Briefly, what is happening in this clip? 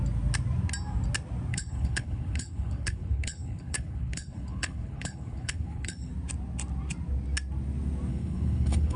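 Zippo lighter's hinged lid flicked open and snapped shut over and over.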